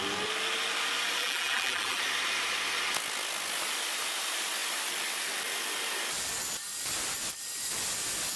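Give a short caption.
Electric drill spinning a sanding disc with the steel hammer head pressed against it: a continuous rough, scraping grind of abrasive on metal.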